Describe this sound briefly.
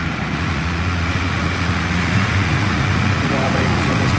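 Tractor engine running steadily at low speed, with a deep, even hum and people talking in the background.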